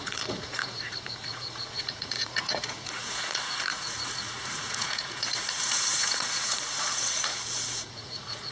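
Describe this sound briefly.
A cat crunching dry kibble from a stainless steel bowl: irregular crisp crunches and clicks as it chews and picks up the pieces.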